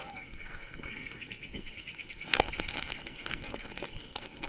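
Wood campfire crackling with scattered sharp pops. A rapid run of repeated high notes lasts for about the first two and a half seconds, and a louder knock comes about two and a half seconds in.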